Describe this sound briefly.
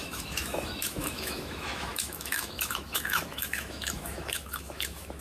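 Close-miked eating: a person chewing and biting food, with a constant run of sharp, irregular mouth clicks and crunches.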